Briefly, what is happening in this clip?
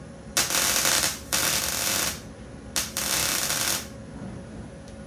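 Wire-feed welder stitch-welding a sheet-steel shifter mount into a car's floor pan: a crackling buzz in about fifteen short bursts, with short pauses between them.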